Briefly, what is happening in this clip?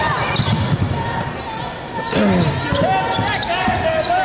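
Live basketball play on a hardwood court: the ball bouncing, short high squeaks from sneakers, and players and spectators calling out, all echoing in a large gym.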